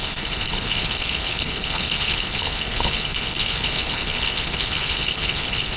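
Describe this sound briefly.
Underwater ambience picked up through an action camera's waterproof housing.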